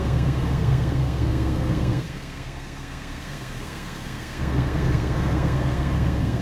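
Water spray from a Kondor touchless automatic car wash hitting the van, heard from inside the cabin as a steady rushing rumble. It falls away about two seconds in, then comes back about two and a half seconds later.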